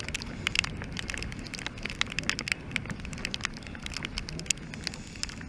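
Water drops and spray pattering against the camera housing in quick, irregular ticks, over a low rush of water along a rowed surfboat's hull.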